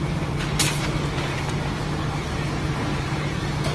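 Steady low mechanical hum of laundromat machinery, with a sharp tap about a second in and a lighter one near the end.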